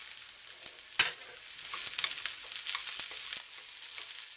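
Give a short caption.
Onions, sugar snap peas, red bell pepper and garlic sizzling in a frying pan as they are stirred.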